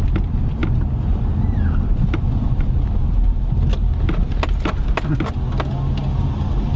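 Steady road and engine rumble heard from inside a moving car's cabin, with scattered sharp clicks and knocks, thickest about three and a half to five and a half seconds in.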